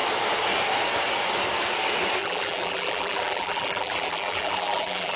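O-gauge three-rail model train's streamlined passenger cars rolling past on the track: a steady, rapid metallic clatter of wheels and trucks on the rails.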